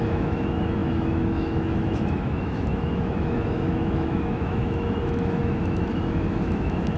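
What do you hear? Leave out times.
Large ship's engines and machinery running with a steady drone. Two held tones ride over a low rumble, and a faint high chirp repeats through it.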